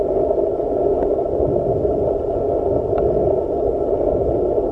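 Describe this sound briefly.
Steady rushing noise of a road bicycle climbing slowly, tyre and riding noise picked up by a handlebar-mounted action camera.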